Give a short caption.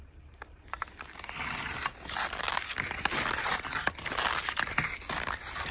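Footsteps crunching on cold, dry snow.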